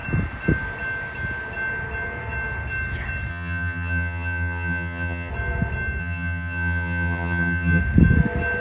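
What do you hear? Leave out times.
Horn of an approaching Amtrak California passenger train's diesel locomotive, sounding a series of long and shorter chime blasts for the grade crossing.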